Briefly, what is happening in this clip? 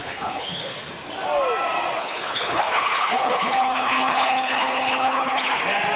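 Game sound in a high school gymnasium: many voices from the crowd and players, with basketball bounces.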